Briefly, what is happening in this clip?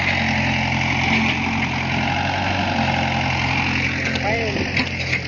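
Small tracked excavator's diesel engine running steadily, its pitch and load shifting as it digs the flooded paddy, with scattered knocks over it.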